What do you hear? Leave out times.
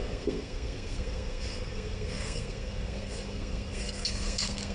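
Loop aerosol spray paint can spraying in short hissing bursts.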